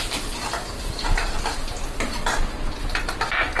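A metal spoon scrapes and clinks against a kadhai, stirring spices in hot oil and ghee for a tadka. Under it a light sizzle thins out in the second half.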